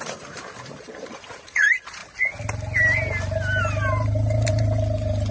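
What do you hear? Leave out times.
Elephants calling.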